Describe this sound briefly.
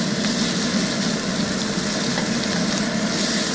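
Baby scallops and sliced onion sizzling steadily in hot oil in a wok, with a few short taps and scrapes of a plastic spatula stirring them.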